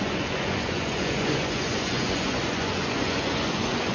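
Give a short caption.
Lionel O gauge electric toy trains running on three-rail steel track: two steam locomotives with freight cars making a steady rushing run noise of metal wheels on the rails and electric motors.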